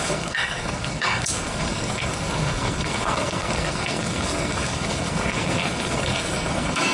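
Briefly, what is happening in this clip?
Jackfruit and coconut-milk stew simmering in an aluminium pan with a faint steady sizzle, broken by sharp clicks and scrapes of a spatula against the pan.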